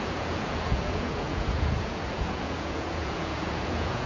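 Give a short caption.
Steady rushing hiss of room and recording noise with a low hum underneath.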